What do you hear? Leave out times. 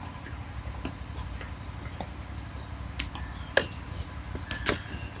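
Metal spoon lightly clinking against a salt jar and a steel mixing bowl: faint scattered ticks.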